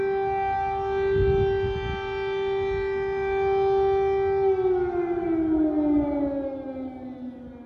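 Air raid siren sounding a steady held tone, then winding down in pitch from about four and a half seconds in.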